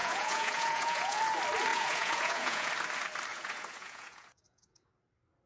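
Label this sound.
clicking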